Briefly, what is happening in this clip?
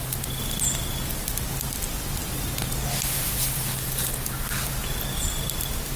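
Campfire crackling with sparse sharp pops.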